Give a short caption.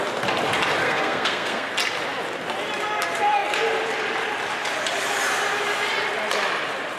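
Ice hockey play: skates scraping on the ice, sharp knocks of sticks, puck and boards, and short shouts from players, all carrying in a large, mostly empty rink.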